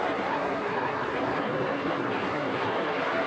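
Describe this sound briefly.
Steady wash of small waves at the shoreline, mixed with wind on the microphone.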